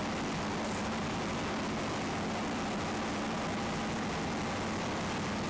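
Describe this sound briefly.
Loud, steady engine-like drone with a constant low hum, unchanging throughout.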